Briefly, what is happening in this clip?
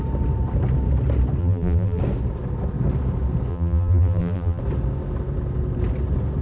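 Car driving on a gravel dirt road, heard from inside the cabin: a steady low rumble of tyres and engine, with scattered clicks and knocks.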